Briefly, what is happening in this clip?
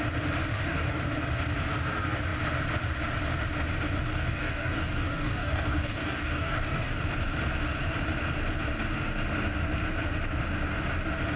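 Sport motorcycle engine running steadily at cruising speed, heard from on board the bike, with heavy wind rush on the microphone.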